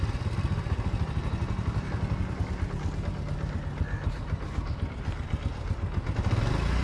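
Motorcycle engine running at low speed as the bike rolls slowly along, its exhaust pulsing steadily and getting a little louder near the end.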